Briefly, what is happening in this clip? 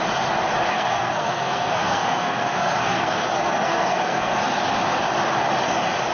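Steady, unbroken rushing noise with a faint low hum, picked up by the onboard camera on the Super Heavy booster held in the launch tower's catch arms.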